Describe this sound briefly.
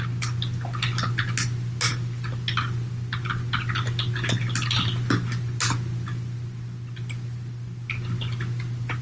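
Typing on a computer keyboard.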